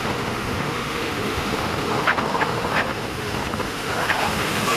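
Wind rushing over the microphone with road and traffic noise while riding an electric scooter, which adds almost no motor sound of its own. A few short, sharp high sounds stand out about two to three seconds in.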